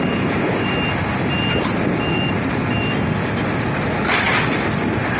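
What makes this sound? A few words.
reversing alarm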